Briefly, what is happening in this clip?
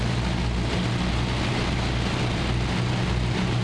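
Steady drone of a Junkers Ju 52's three radial engines, heard from inside the cabin.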